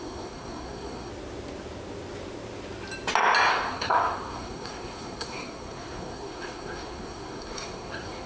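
Glass bowl clinking sharply as it is set down, ringing briefly, with a second clink just under a second later, about three seconds in. After that, faint light taps of a silicone spatula against the glass mixing bowl as salad is stirred.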